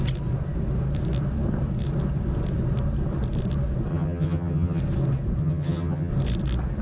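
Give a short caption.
Wind rushing over the microphone of a camera on a moving road bicycle, with a steady low rumble of tyres on asphalt and many short sharp clicks scattered throughout.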